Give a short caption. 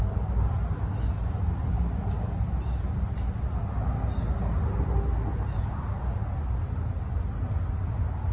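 Insects trilling steadily in one high, unbroken note, over a low rumble of wind on the microphone.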